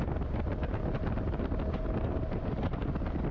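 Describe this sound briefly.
Morgan Super 3's Ford 1.5-litre three-cylinder engine running on the move, its note dipping and rising slowly, under heavy wind rush across the open cockpit and microphone.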